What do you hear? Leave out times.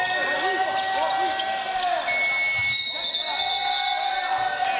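Basketball being dribbled and sneakers squeaking on a hardwood gym floor.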